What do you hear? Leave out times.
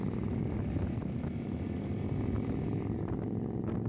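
Motorcycle engines running on the move, heard from on board a riding bike. The pitch rises and falls again and again as the bikes accelerate, shift and ease off.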